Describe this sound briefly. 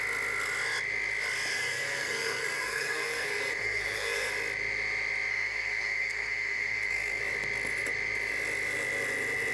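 Wood lathe spinning a large wooden blank at 800 RPM with a steady high whine, while a gouge cuts into the face of the blank with an on-and-off hiss.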